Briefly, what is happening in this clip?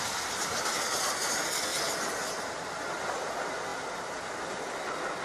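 Passenger trains passing level crossings at speed: loud rushing and wheel clatter over the rail joints, one pass after another.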